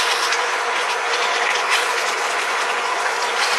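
Chicken korma sauce with chicken stock in a frying pan sizzling and bubbling as it comes back to the boil, a steady hiss with a few faint scrapes and taps from a wooden spatula stirring through it.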